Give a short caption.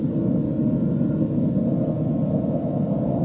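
Low, steady rumbling drone on a film soundtrack.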